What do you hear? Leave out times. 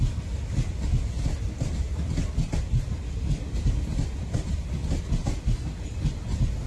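Passenger train coaches rolling past on the adjacent track, their wheels clattering over the rail joints in a steady, irregular clickety-clack over a low rumble.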